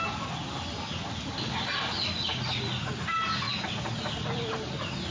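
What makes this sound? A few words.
chicken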